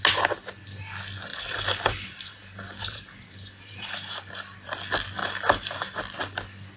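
Slime being rolled and pressed with a small plastic roller on a plastic tray: a sharp plastic click about a third of half a second in, then scattered sticky crackling and clicks, with a busier run of clicks around four and a half to five and a half seconds in.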